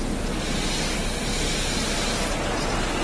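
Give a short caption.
A person blowing a steady breath across wet acrylic paint to push a small drop of white paint outward.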